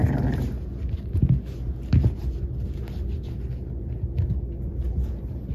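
American bully puppies scuffling in play on a rug: scratchy paw sounds and a couple of soft thumps about one and a half and two seconds in, with a short puppy growl right at the start.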